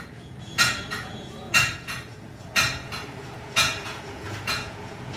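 Cloth rubbing inside a T-Eagle rifle scope's lens housing as the lens is wiped clean of dirt: five short, sharp rubbing strokes about a second apart.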